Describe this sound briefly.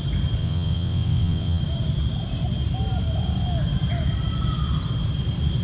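Tropical insects shrilling steadily in several high tones, with soft short chirping calls coming and going over a low steady rumble.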